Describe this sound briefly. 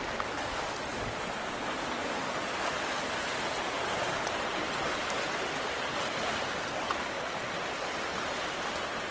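Steady rush of small waves washing over rocks along the shore.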